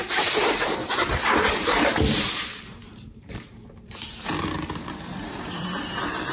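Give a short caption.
Slime with foam beads being stirred and squished in a glass bowl.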